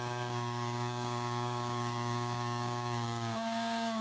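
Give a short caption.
Toyota GR Yaris Rally1 car's turbocharged four-cylinder engine idling.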